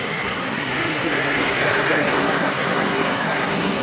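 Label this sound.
traffic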